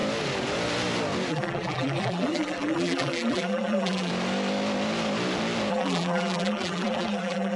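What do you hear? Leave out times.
Trophy truck race engine heard from inside the cockpit at speed, its revs rising and falling again and again with throttle and gear changes, over a steady rush of tyre and road noise.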